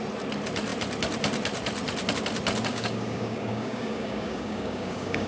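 1924 Underwood No. 5 manual typewriter clicking in a fast, even run of about two dozen clicks lasting under three seconds, then a single click near the end, over a steady low hum.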